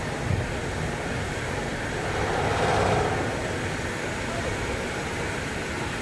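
LEW-built EL2 electric locomotive rolling slowly on the track, a steady running rumble that swells about two and a half seconds in.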